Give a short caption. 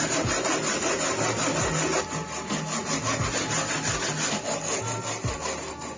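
Japanese ryoba saw, running in a homemade miter guide, cutting a wooden block with steady, rhythmic back-and-forth strokes.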